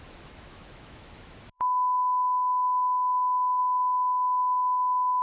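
Television static hiss for about two seconds, then an abrupt switch to a loud, steady, single-pitch test-pattern beep, the tone that goes with colour bars.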